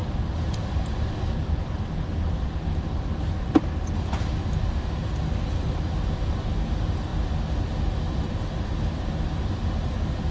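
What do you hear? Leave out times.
A few faint small clicks of a hex driver and metal screws being handled while standoffs are tightened into a small drone frame.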